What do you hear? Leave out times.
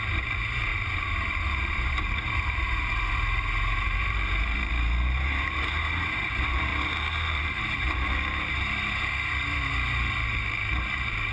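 Motor vehicle engine running on the move, its note rising and falling in steps as the revs change, over a steady high hiss.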